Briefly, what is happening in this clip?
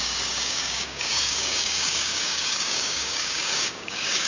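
Aerosol carburettor cleaner hissing from the can in long bursts with several brief breaks, sprayed onto a manual gearbox casing to wash off gear-oil drips.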